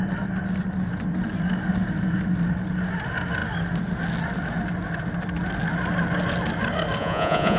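RC scale crawler's 55-turn brushed motor and geared drivetrain whining steadily as it drives.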